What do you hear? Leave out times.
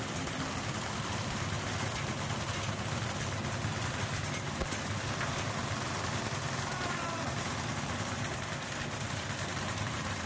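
Many airsoft guns firing full auto at once: a dense, unbroken rattle that keeps on at an even level.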